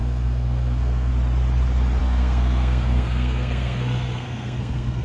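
A parked ice cream truck idling, a steady low engine hum with city street noise, fading about three and a half seconds in.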